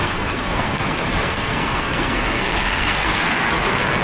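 Steady outdoor street noise of road traffic: a low rumble and hiss that swells for a couple of seconds around the middle.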